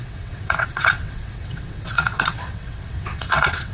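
Small, light clicks of metal tweezers picking at tiny lock pins on a pinning tray, in three short clusters about a second apart.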